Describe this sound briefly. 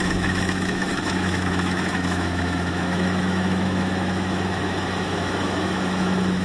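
Kubota combine harvester's diesel engine running steadily.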